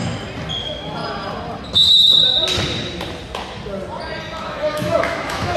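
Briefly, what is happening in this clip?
A basketball being dribbled on a hardwood gym floor, with sneaker squeaks and voices echoing in the hall.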